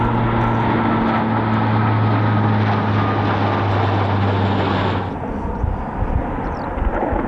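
C-130 Hercules four-engine turboprop transport droning overhead, a steady propeller hum. A little over halfway through it cuts suddenly to a quieter, rougher rumble.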